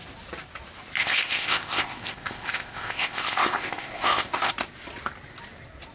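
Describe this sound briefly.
Food-preparation handling noises.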